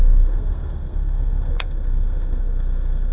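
Car engine and road rumble heard from inside the moving car's cabin, a deep steady rumble that is louder for the first half-second and then eases off. A single sharp click sounds about one and a half seconds in.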